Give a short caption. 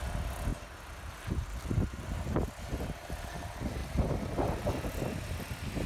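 John Deere 7530 tractor's six-cylinder diesel engine running as the tractor drives away, with heavy wind buffeting the microphone in irregular gusts.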